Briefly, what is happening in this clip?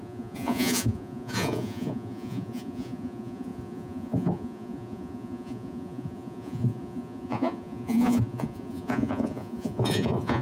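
Chef's knife chopping carrots into chunks on a plastic cutting board.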